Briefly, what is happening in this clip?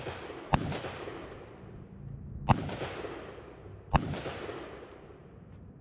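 Gunshots on an outdoor range, each with a long echo.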